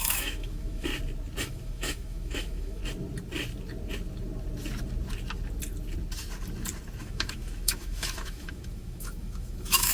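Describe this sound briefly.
Crunchy lentil-and-rice snack rings being bitten and chewed: a run of small crisp crunches, with a couple of louder bites.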